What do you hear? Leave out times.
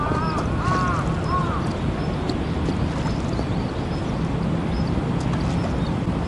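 Steady open-air background noise by a river.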